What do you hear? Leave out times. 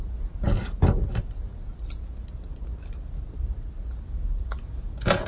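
LEGO bricks being handled and snapped together: scattered sharp plastic clicks at irregular intervals, with soft rustles of small parts being picked up and turned in the hands.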